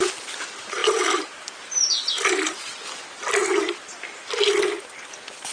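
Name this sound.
crunching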